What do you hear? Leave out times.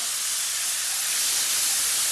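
Ground spices sizzling loudly in hot oil in a wok, a steady hiss from a splash of water added so the spices don't burn.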